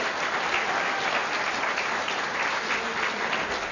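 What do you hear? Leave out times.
Concert audience applauding.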